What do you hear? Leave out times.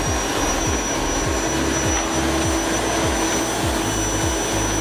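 Black+Decker VM1680 1600 W bagless cyclonic canister vacuum cleaner running, a steady high motor whine over the rush of suction air.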